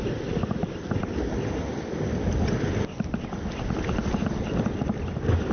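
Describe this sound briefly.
Wind buffeting the microphone in uneven gusts, over the wash of sea waves breaking against a rocky shore.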